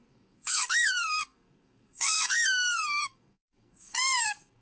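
High-pitched squeaks, four in the space of a few seconds, each rising and then falling in pitch; the last one begins near the end and is held longer.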